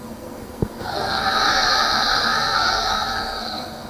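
A slow, steady breath through the nose, an airy hiss that swells in about a second in and fades out near the end, lasting roughly three seconds. It is one paced four-count breath of box breathing (sama vritti pranayama).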